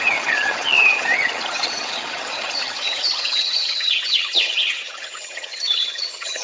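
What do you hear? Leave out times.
Masala and water simmering and bubbling in a nonstick pan.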